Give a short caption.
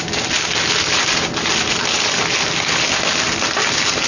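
Plastic packaging crinkling and rustling without a break as small bags of diamond painting drills are handled and unpacked close to the microphone.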